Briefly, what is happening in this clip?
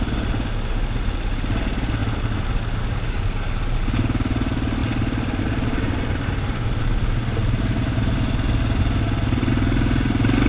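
An ATV (quad bike) engine running at trail speed.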